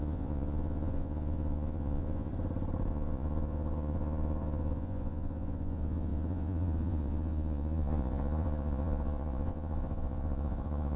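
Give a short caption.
Yamaha Eluder's V-twin engine running steadily at road speed, heard from the moving motorcycle.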